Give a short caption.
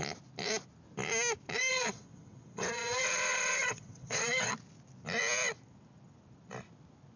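Black pot-bellied pig squealing in a string of about seven short, high, arching calls.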